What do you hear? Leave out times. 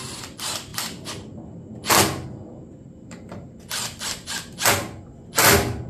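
Cordless drill-driver run in short bursts, driving screws into a chainsaw's housing.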